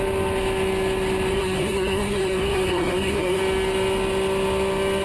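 Porsche GT3 R race car's flat-six engine heard from inside the cockpit under way, holding a loud, steady, nearly constant note that sinks slightly in pitch. Near the end the note breaks off and changes.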